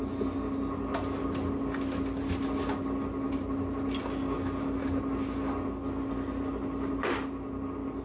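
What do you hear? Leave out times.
Kitchen clatter.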